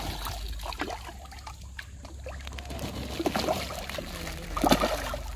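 Pond fish feeding at the surface: irregular small splashes and slurps as they break the water for floating feed pellets, with a louder splash about five seconds in.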